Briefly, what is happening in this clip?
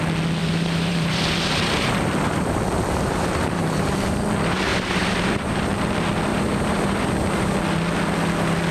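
Multirotor drone's electric motors and propellers buzzing in flight: a steady hum whose pitch steps up and down as the throttle changes.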